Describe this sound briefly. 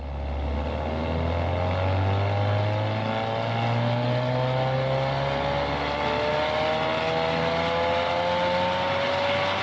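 A 2020 Ford Mustang's tuned 2.3-litre EcoBoost turbocharged four-cylinder, with a sports-cat downpipe and the stock exhaust, pulling at full throttle on a chassis dyno.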